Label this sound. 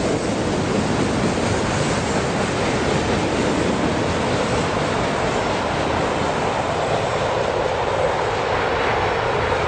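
freight train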